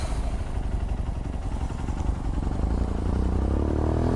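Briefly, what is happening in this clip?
Motorcycle engine running under load on a rough off-road trail.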